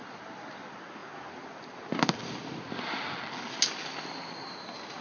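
Aerial firework shells bursting: a loud double boom about two seconds in, then a sharper, shorter crack a second and a half later.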